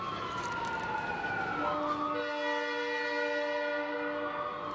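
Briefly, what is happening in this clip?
An air-horn chord sounding in long held blasts with short breaks, over a siren whose wail rises and falls slowly.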